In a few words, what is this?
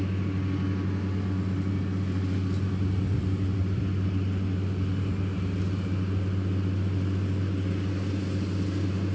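tractor engine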